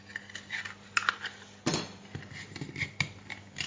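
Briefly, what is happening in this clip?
Plastic clicks and scrapes from the white plastic case of an air-conditioner remote being handled and prised apart at its push-fit clips.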